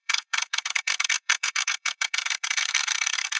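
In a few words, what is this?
distorted audio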